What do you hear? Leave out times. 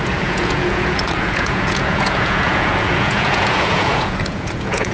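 Cat eating dry kibble: irregular sharp crunches and clicks as it chews, over a steady low rumble.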